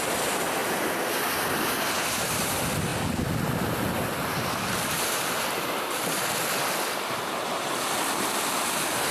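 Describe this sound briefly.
Small lake waves breaking and washing up a sandy beach.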